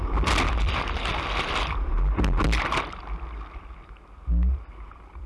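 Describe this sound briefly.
Whitewater rushing and splashing over a surfboard-mounted action camera as the surfer rides the broken wave and falls.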